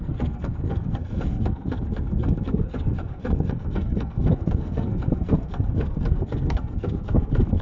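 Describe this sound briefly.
Small fishing boat's engine running steadily with a rapid, even chugging beat while the boat trolls under way.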